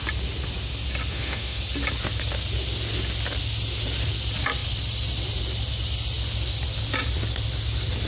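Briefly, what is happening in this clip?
A steady high insect drone, with scattered knocks and clunks of a steel log-lifting lever and wood being handled.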